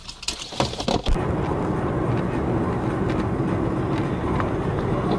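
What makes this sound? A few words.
car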